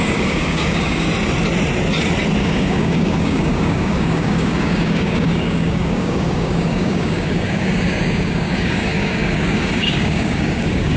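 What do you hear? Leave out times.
Tractor diesel engines running steadily, a low, even drone with a few faint clicks.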